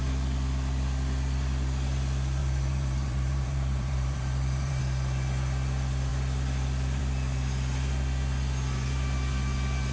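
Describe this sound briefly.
Kubota LX2610 compact tractor's three-cylinder diesel engine running at a steady speed while the front loader works a grapple into the ground.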